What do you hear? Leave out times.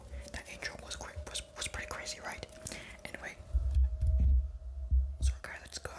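ASMR whispering without clear words, mixed with many quick clicks throughout.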